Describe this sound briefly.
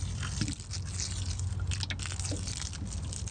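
Water pouring steadily from a plastic watering can's spout onto loose soil in a bucket, over a steady low rumble.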